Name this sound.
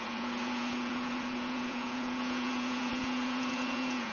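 food processor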